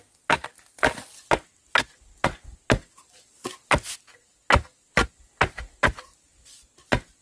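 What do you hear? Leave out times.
Bamboo being chopped with a blade.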